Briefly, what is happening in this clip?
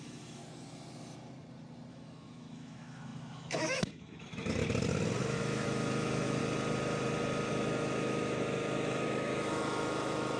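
John Deere X300 riding mower's V-twin engine running at a steady low speed, with a few sharp clicks and three short surges that rise in pitch.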